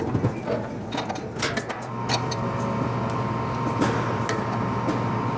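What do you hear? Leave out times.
Light metal clicks and taps of a wrench and a pliers wrench being set onto an aluminium AN fitting on an oil cooler and tightened.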